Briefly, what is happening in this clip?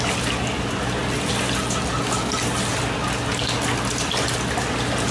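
Water poured from a plastic jug trickling over a dog's back and dripping into a galvanized metal washtub, over a steady low hum.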